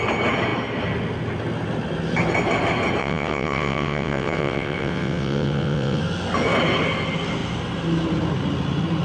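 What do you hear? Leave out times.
Tata TL340 wheel loader's diesel engine working under load.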